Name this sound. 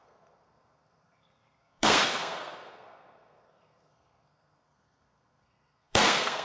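rifle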